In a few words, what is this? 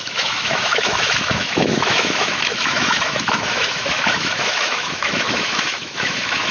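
wading footsteps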